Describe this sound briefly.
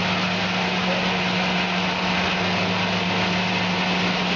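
Steam-engine-driven sawmill saw running and cutting into a log on the carriage, a steady dense noise.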